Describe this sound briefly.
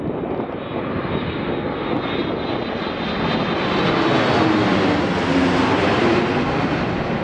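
Boeing 787-8 airliner's GEnx-1B turbofans at approach power as it passes low overhead with gear down on final approach.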